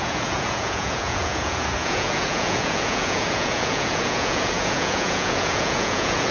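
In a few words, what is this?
floodwater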